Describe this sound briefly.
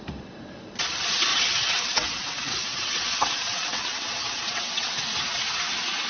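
Vegetables and fish-cake strips sizzling in hot oil in a ceramic-coated frying pan as they are stir-fried, with the wooden spatula clicking and scraping against the pan.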